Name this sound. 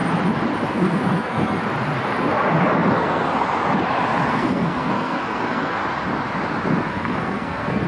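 jet aircraft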